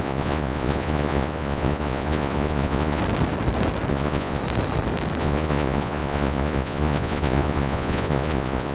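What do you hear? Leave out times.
Wind buffeting the phone's microphone: a steady low rush with frequent small crackles.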